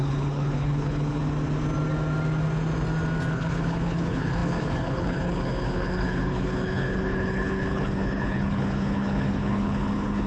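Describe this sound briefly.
Rally car engine pulling hard in a high gear, heard from inside the cockpit.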